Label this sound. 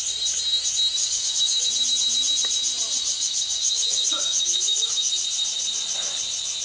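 insect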